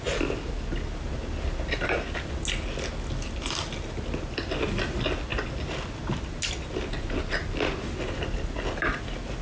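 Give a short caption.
A person chewing mouthfuls of fish and rice, with scattered soft clicks and smacks of the mouth.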